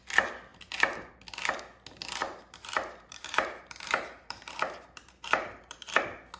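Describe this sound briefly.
Chef's knife chopping on a bamboo cutting board.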